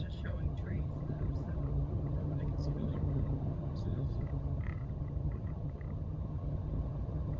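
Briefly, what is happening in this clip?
Steady low rumble of a car driving, with road and engine noise.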